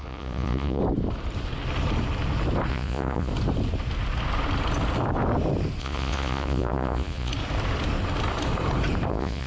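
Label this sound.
wind noise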